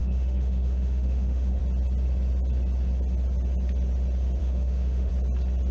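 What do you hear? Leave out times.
Detroit Diesel 6V92 two-stroke V6 diesel idling steadily on a cold start, puffing white smoke from the exhaust.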